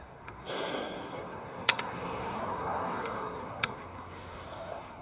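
Hands working on a motorcycle's plastic fairing and its bolts: a few sharp clicks, two of them louder, over a soft rushing noise that swells and fades.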